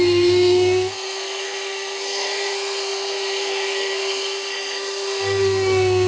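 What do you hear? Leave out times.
Dremel rotary tool running at high speed, carving into wood: a steady high whine that sags briefly in pitch a few times as the bit bites into the wood.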